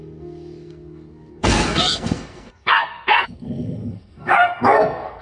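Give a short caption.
A dog barking.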